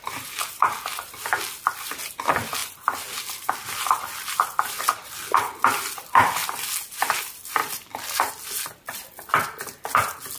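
Hand mixing and squeezing grated tapioca with rice flour and coconut in a glass bowl: soft crumbly rustling with irregular light knocks and clicks against the glass, stopping near the end.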